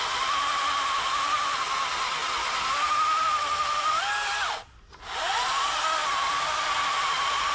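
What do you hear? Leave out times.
Wild Badger 40V brushless cordless electric chainsaw cutting through a log: a steady high motor whine that sags in pitch as the chain bites into the wood and recovers as the load eases.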